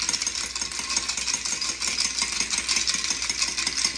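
A long metal bar spoon stirring ice cubes in a glass: a fast, unbroken clinking and rattling of ice and spoon against the glass.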